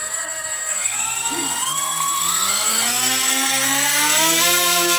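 The electric motors and propellers of a four-motor foam C-130 Hercules model spinning up on a bench motor test: a whine made of several slightly different pitches, rising over the first few seconds and then holding steady, with a thin high whistle above it.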